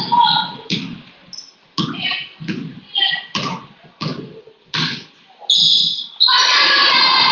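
Basketball dribbled on a hardwood gym floor: a string of echoing bounces, uneven, roughly two a second. About two-thirds through, a loud wash of crowd noise comes in over it.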